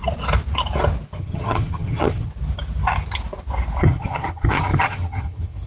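Mouth crunching and chewing shaved ice: irregular short crunches, loudest about three and a half and four and a half seconds in.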